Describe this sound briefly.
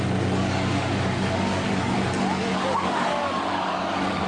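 Engines of several demolition-derby minivans running together, their low drones overlapping and holding fairly steady.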